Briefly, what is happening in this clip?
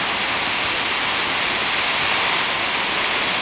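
Water rushing over Niagara's Horseshoe Falls, a loud steady wash of noise.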